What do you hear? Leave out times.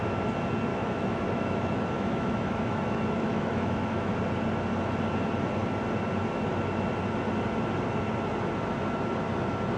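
A steady background hum: constant noise with a few thin high tones held unchanged throughout.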